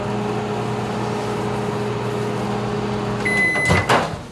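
Microwave oven running with a steady hum; a little over three seconds in it stops with a single beep at the end of the cycle, followed by a click and knock from the door being opened.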